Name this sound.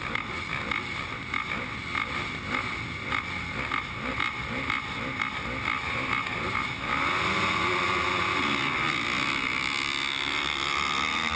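dirt bike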